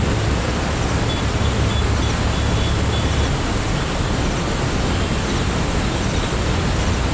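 Steady outdoor wind noise rumbling on the microphone, with a few faint high chirps about one and a half to two and a half seconds in.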